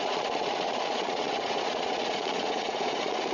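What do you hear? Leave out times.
Sewing machine running fast and steadily for free-motion embroidery, its needle hammering out a dense satin-stitch fill.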